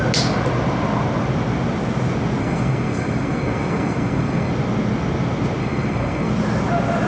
Havana, Cuba - Vedado early morning soundscape
Early morning in the Vedado neighbourhood, with roosters and truck.
La Habana, Cuba, 18 March 2009, 03:30